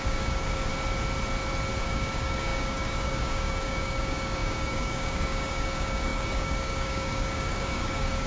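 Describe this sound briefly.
Binaural-beat sine-wave tones: several steady pure tones at different pitches, held unchanging over a constant white-noise hiss.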